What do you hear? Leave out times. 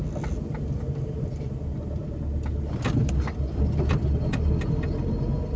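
Car engine and road rumble heard from inside the cabin while driving in town traffic.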